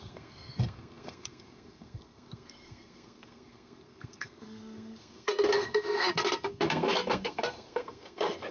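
New engine oil pouring from a plastic jug into the filler of a Perkins 4-236 diesel. The pour is quiet at first, then from about five seconds in it turns to loud, irregular glugging as air gulps back into the jug.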